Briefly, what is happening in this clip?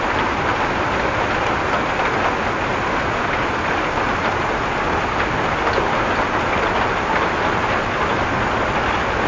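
Heavy rain falling steadily, an even dense hiss with a few faint drop ticks.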